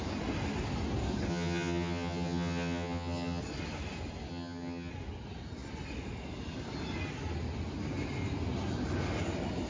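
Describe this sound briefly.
BNSF double-stack intermodal freight trains passing close by on adjacent tracks: a steady rumble with the rhythmic clatter of the well cars' wheels over the rail joints.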